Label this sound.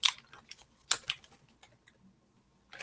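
candy bag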